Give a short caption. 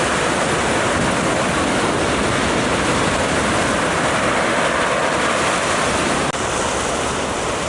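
Ocean surf.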